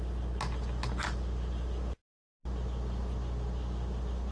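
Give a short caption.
A few light clicks and taps as telescope gear is handled, over a steady low hum.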